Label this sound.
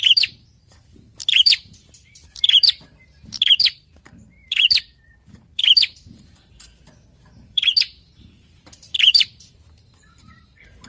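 prinia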